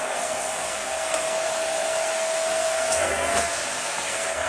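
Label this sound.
vacuum cleaner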